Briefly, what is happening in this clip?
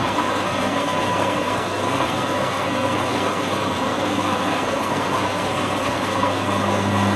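Sangiorgio S5510I front-loading washing machine in the wash phase of a cotton programme: sheets and soapy water sloshing in the drum.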